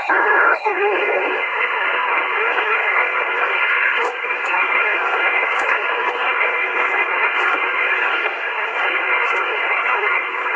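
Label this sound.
radio receiver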